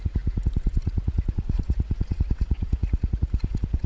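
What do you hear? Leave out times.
Spinning reel being cranked to retrieve line.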